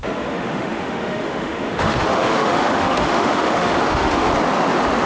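Fast, shallow mountain river rushing over stones: a steady rush of water that comes in louder about two seconds in. Before that there is a softer steady hiss.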